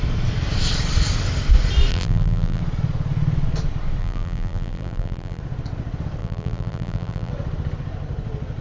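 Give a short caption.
Single-cylinder motorcycle engine running at low speed in traffic, with road noise.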